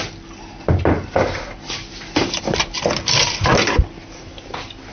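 Irregular light knocks and clatter of dishes and utensils being handled on a kitchen counter.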